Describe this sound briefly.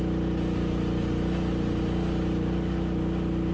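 Yamaha YZ426F dirt bike's 426cc four-stroke single-cylinder engine running at a steady, fairly constant speed.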